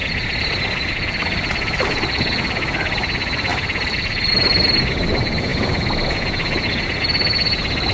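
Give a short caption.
Waterhole ambience: a steady, high-pitched chorus of rapidly pulsing calls from small animals.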